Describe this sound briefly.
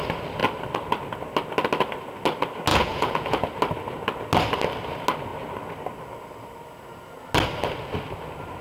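Fireworks display.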